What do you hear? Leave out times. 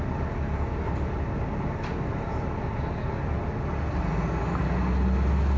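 City transit bus heard from inside the passenger cabin.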